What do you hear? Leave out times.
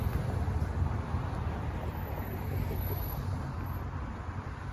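Road traffic: cars driving through the intersection with a steady low rumble.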